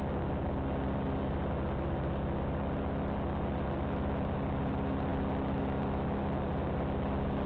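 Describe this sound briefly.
FB 122 paramotor two-stroke engine and propeller running loud at a steady throttle in cruising flight, its pitch holding nearly constant throughout.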